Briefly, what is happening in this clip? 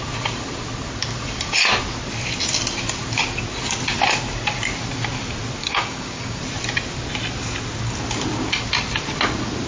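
Hands handling the pieces of a boxed HO-scale model train set: scattered clicks, light clatter and rustling.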